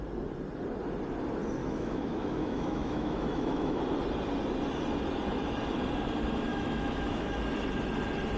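Underground metro train arriving at the platform: its rumble in the tunnel grows louder as it comes in and runs alongside. A thin, high squeal of the wheels creeps in over the second half.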